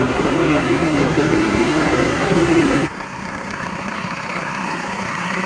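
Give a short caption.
Caterpillar 420E backhoe loader's diesel engine running while the machine drives, heard from inside the cab.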